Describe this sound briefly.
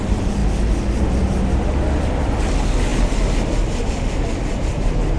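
Wet-street city traffic ambience: a steady low rumble with the hiss of tyres on rain-soaked road.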